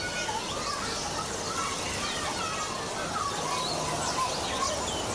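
Birds chirping and twittering: many short rising and falling calls over a steady background hiss.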